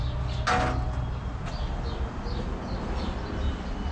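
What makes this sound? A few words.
knock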